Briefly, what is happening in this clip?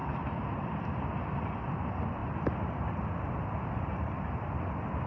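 Steady low rumble of distant vehicles.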